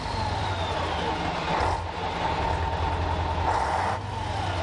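1979 Scania 141's eight-cylinder diesel engine running close to its exhaust pipe, with a steady low engine note and a thin whine over it.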